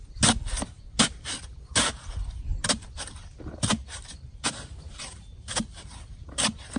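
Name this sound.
digging tool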